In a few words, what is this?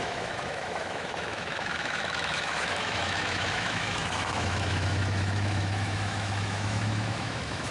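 vehicle engine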